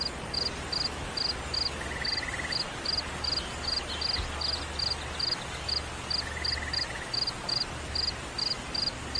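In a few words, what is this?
cricket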